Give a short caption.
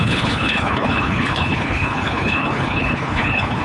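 Level crossing warning alarm sounding a repeating high warble, steady and unchanged while the barrier arm rises.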